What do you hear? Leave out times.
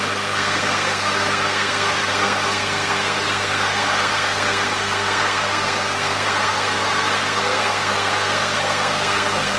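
Bosch WAQ283S1GB front-loading washing machine's drum motor running with a steady hum.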